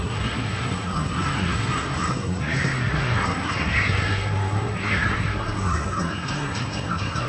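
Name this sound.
crow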